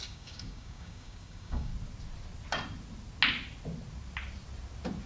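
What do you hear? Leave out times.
Snooker shot.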